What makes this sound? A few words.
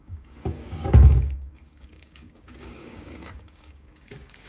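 plastic packet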